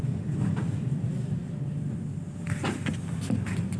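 Steady low hum of an underground station hall, with a few sharp knocks in the second half, the loudest about three and a half seconds in.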